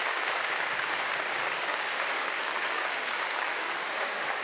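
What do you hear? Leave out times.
A large audience of schoolchildren and adults applauding.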